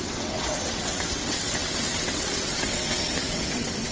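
Steady factory-floor background noise, an even hiss over a low rumble, from a bottling plant whose line is stopped for a changeover.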